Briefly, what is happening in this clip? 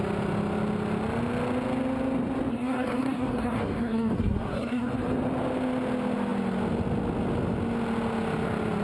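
Motors and propellers of an FPV tricopter heard from its onboard camera: a steady, loud buzzing whine whose pitch rises and falls as the throttle changes.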